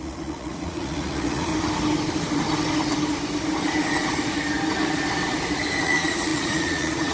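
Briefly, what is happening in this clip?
Hull Trains Class 802 'Paragon' bi-mode train passing along the line. The sound builds as it approaches, is loudest as the carriages go by with a steady hum through the pass, and fades as it pulls away.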